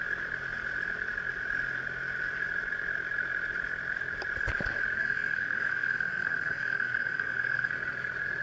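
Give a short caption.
Small outboard motor running steadily with the boat under way: a steady high whine over a low drone.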